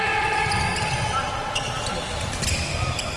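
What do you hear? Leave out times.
Floorball game in a large indoor hall: players shouting and calling out, with sharp knocks of sticks and the plastic ball.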